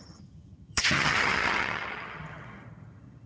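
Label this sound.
rifle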